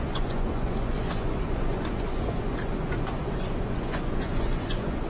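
Chewing and lip-smacking: irregular soft clicks and smacks of a mouth eating a cheese-sauced corn dog, over a steady low background noise.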